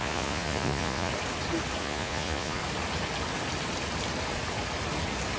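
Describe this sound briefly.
Steady rush of flowing water from a mountain stream, an even hiss.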